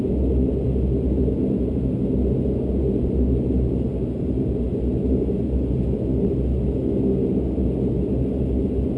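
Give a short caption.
Bombardier Dash 8 Q400's Pratt & Whitney PW150A turboprop engines and propellers running at taxi power, heard from inside the cabin beside the propeller: a loud, steady drone made of several evenly spaced hum tones over a low rumble.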